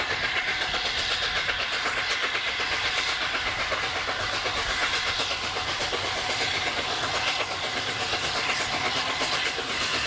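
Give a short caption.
Steam locomotive 60103 Flying Scotsman, an LNER A3 Pacific, working hard as it approaches hauling a train: a fast, steady three-cylinder exhaust beat with hiss, growing louder as it nears.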